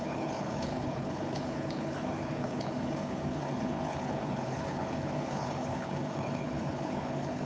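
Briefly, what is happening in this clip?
Steady mechanical hum made of several held tones, with faint scattered clicks and a few brief, faint high beeps.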